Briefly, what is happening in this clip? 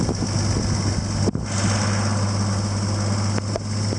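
1950 Chevrolet 3100 pickup's inline-six engine idling steadily.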